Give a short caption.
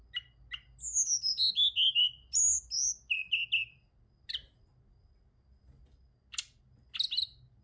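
Hill blue flycatcher (Cyornis whitei) singing: a string of short, high, clear phrases and chirps with brief pauses between them, some notes sliding down in pitch.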